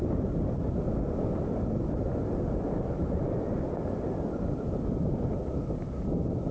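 Wind rushing over the microphone of a mountain bike's camera, with a steady low rumble as the bike rolls down a dirt singletrack.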